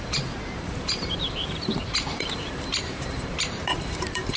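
Wooden spoon tapping and scraping against a glass bowl as salad is scraped out into a clay dish: scattered sharp clinks, about two a second.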